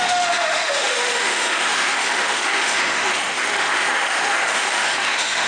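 An audience applauding: dense, steady hand-clapping. A held note slides down and fades out about a second in.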